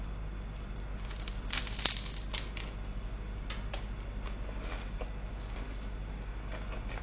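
Crunching of a puffed rice cake topped with cottage cheese as it is bitten and chewed: a cluster of crisp crunches about one to two and a half seconds in, then a few fainter ones.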